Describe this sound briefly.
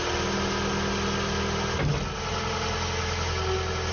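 John Deere 318 skid steer's engine running steadily.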